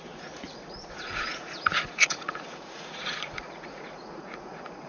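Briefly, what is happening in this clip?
Outdoor ambience with scattered short, high bird chirps.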